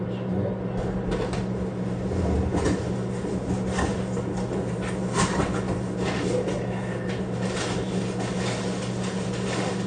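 Cardboard box and packaging being handled and unpacked: rustling with scattered clicks and knocks, the sharpest about halfway through, over a steady low hum.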